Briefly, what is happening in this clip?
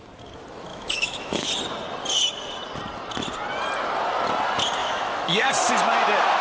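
Tennis rally on an indoor hard court.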